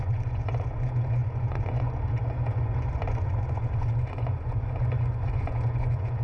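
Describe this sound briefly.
Bicycle rolling along a wet street, picked up by a handlebar-mounted GoPro Hero 4: a steady low rumble of road vibration and wind, with frequent small knocks and rattles as the tyres run over a brick road surface.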